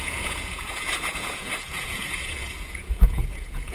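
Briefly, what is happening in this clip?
Boat and water noise heard muffled through a GoPro's waterproof housing.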